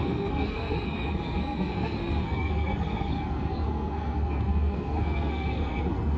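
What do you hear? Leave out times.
Senboku Rapid Railway 5000 series electric train running, heard from just behind the driver's cab: a steady low rumble of wheels and motors.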